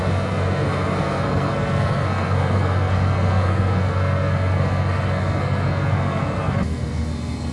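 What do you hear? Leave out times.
Caterpillar 140B motor grader's diesel engine running steadily as it pushes gravel with its blade, growing louder as the machine comes close.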